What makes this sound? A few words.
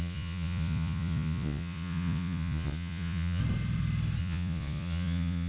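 motorcycle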